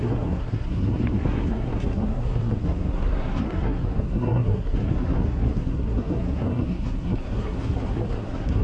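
Wind buffeting the microphone of a mountain bike rider's camera at speed, a steady rough rumble with scattered sharp clicks and rattles from the bike on the trail.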